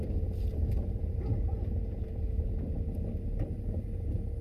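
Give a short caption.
Cab interior of a 1996 Chevy under way.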